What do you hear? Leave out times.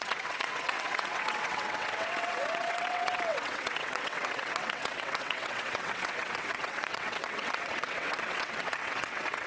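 Audience applauding.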